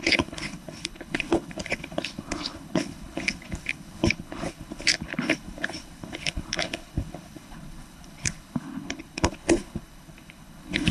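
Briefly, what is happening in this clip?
Precision screwdriver driving small screws into a Daiwa Tatula CT baitcasting reel's frame: faint, irregular clicks and scrapes of metal on metal.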